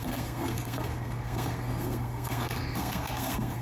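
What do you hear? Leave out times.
Metal D-ring eyelets on a leather boot rattling and clicking as the boot is handled and drawn out of its cotton boot bag, with the cloth rustling.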